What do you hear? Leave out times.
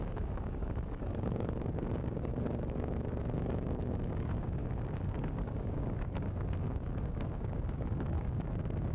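A vehicle running steadily along the road, its engine a low drone under heavy wind buffeting on the microphone.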